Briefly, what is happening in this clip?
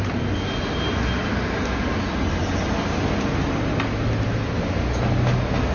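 Steady low rumble of background noise, with a few light clicks scattered through it as cable connectors inside an all-in-one computer are handled.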